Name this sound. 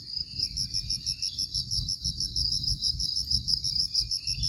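insects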